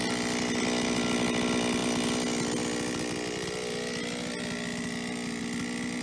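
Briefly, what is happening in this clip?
Solo 644 chainsaw's two-stroke engine idling steadily with a metallic rattle ("das Ding klappert"). The rattle is piston slap from a worn piston, which was later measured with about 0.12 mm of clearance in the cylinder.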